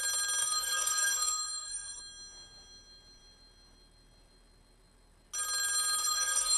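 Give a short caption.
Bell ringer of a Western Electric model 500 rotary desk phone ringing on an incoming call.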